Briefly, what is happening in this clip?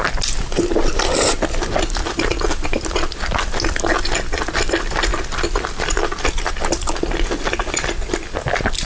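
Close-miked chewing and biting of glazed sweets in brown sugar syrup, with many short wet clicks and mouth smacks throughout.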